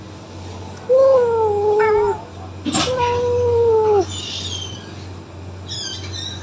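Cats yowling: two long, drawn-out calls, each just over a second and sagging slightly in pitch toward the end, followed near the end by a short high chirp.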